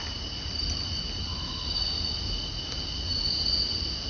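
Crickets trilling steadily with a continuous high-pitched sound, and a single small click about a second in.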